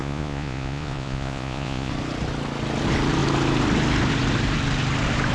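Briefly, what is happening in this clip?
A motor engine running steadily with an even drone, its pitch wavering only slightly.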